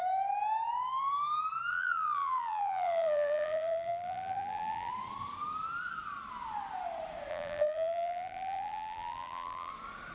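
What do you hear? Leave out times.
Sirens of a SMURD ambulance and fire engines passing close.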